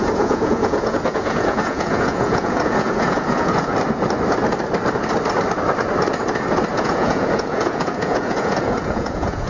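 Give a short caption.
OO gauge model steam train, a Bachmann 9F locomotive hauling coaches, running along the layout track: a steady rolling rattle with many small clicks from the wheels on the rails and rail joints.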